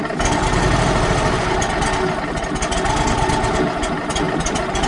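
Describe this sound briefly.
Wood-Mizer LT35 sawmill's gas engine starting.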